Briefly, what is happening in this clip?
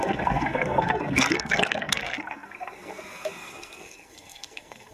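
Scuba diver's regulator breathing underwater.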